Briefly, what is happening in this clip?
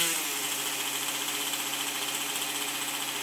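Hirobo Shuttle RC helicopter's small two-stroke nitro glow engine running with its rotor turning.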